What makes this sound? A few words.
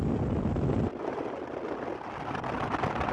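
wind noise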